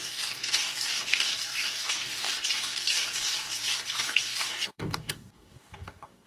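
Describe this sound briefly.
Bathroom sink faucet running, a steady stream of water splashing into the basin.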